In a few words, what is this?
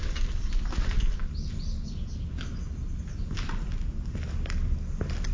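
footsteps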